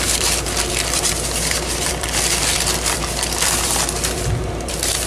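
Painted sheets of waxed deli paper crinkling and rustling as they are handled and laid down, with many small crackles.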